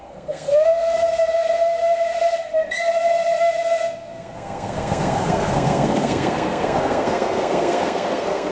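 A steam locomotive whistle sounds twice in quick succession, a long blast then a shorter one, ending about three and a half seconds in. A loud, steady rushing noise then swells and fades out.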